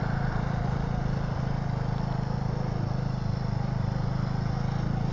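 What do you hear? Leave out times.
Small 390 motorcycle's single-cylinder engine running steadily at low speed as the bike rolls off from a stop, with no sharp revving.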